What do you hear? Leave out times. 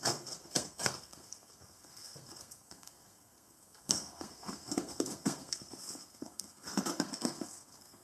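A knife cutting the packing tape of a cardboard box, with tape tearing and cardboard flaps scraping and clicking.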